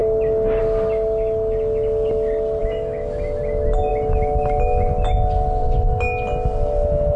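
Wind chimes ringing: several long tones of different pitches hold and overlap, with new strikes added every second or so and a brighter, louder note coming in near the end, over a low rumble.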